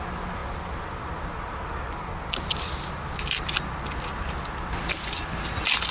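A car tyre rolling over an object and crushing it: a run of crunching and crackling about two and a half seconds in, then one sharp crack near the end, over a low steady rumble.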